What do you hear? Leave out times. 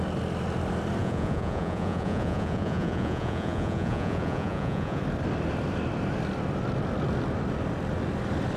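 Motorcycle engine running steadily while riding, with a continuous wind and road noise over it.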